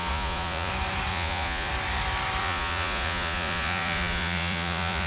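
A steady engine drone with a low rumble and several held tones, even in level throughout.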